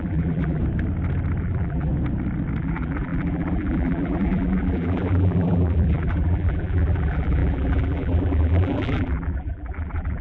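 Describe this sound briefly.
Mercedes G-wagen off-roader driving slowly over rough ground, heard from under the chassis: a loud, continuous engine hum with the drivetrain working.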